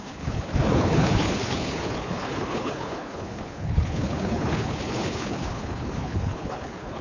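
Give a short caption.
Waves washing on the shore, with wind rumbling on the microphone.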